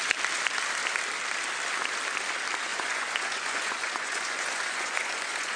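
Large audience clapping steadily, a dense patter of many hands.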